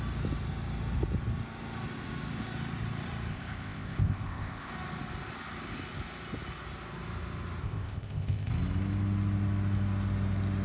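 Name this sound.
small engine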